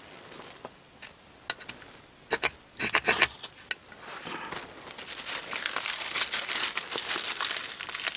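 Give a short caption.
Dry tinder and kindling being handled for a campfire.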